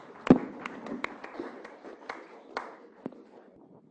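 Meeting-room noise as one speaker leaves the microphone and the next steps up: a low rustle of movement with scattered sharp taps and knocks, dying away shortly before the next voice.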